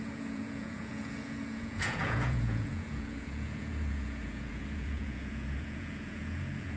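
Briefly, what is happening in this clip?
Cat 320D excavator's diesel engine running steadily as the machine works.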